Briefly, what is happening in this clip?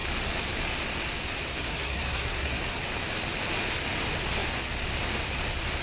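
Torrential rain beating on a moving vehicle, with the steady low rumble of its engine and tyres on the flooded road underneath.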